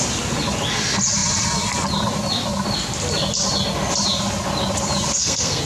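Wild birds chirping in short, quick falling calls, several loud ones standing out. A steady low hum comes in about half a second in and stays under them.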